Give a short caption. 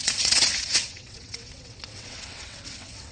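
Plastic packing wrap crinkling and crackling in irregular bursts as wrapped tripod parts are handled and slid out of a cardboard box.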